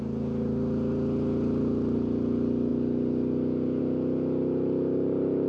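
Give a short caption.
2000 Chevrolet Silverado's 4.8-litre V8 running through a muffler with its fiberglass packing removed.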